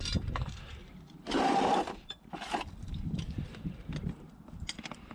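Steel horseshoe and farrier's tools handled at a horse's hoof: a thump at the start, then scattered light metallic clicks and taps. About one and a half seconds in comes one short breathy burst of noise, the loudest sound.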